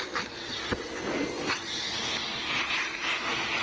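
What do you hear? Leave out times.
Hoover backpack vacuum running with strong suction, its hand attachment drawn over a fabric chair back.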